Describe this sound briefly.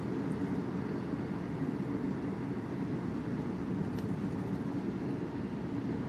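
Car cabin noise while driving at a steady pace: the engine and tyre-on-road noise make a continuous low drone.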